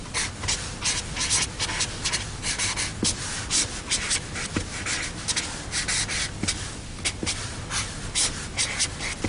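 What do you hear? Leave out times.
Felt-tip marker writing on a paper pad: a continuous run of short, faint pen strokes as letters are drawn.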